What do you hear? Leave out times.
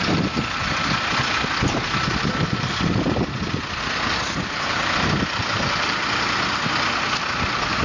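Fire engine's engine running steadily with a thin steady whine over it.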